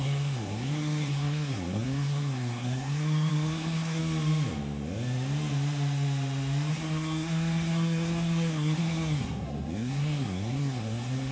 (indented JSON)
{
  "title": "berlin, gropiushaus - wood cutting",
  "date": "2011-08-03 17:45:00",
  "description": "worker cutting wood in the inner yard of gropiushaus, berlin",
  "latitude": "52.43",
  "longitude": "13.47",
  "altitude": "47",
  "timezone": "Europe/Berlin"
}